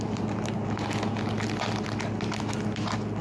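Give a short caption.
A homemade tape-covered paper squishy being squeezed and turned in the hands, its clear packing-tape skin crinkling and crackling irregularly, over a steady low hum.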